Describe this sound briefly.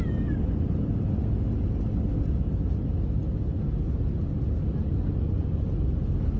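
Steady, loud cabin noise of an Airbus A320 rolling along the runway after touchdown: engine hum and the rumble of the wheels and airframe on the concrete.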